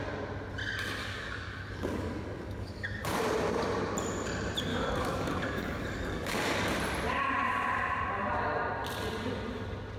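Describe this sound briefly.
Badminton rackets striking the shuttlecock again and again in sharp cracks during doubles rallies, with occasional shoe squeaks on the court floor and players' voices between shots, echoing in a large hall.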